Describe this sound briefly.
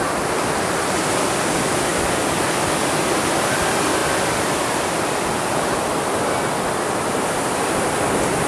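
Ocean surf breaking and washing up on a beach: a continuous rush of water that swells and fades slowly as waves break.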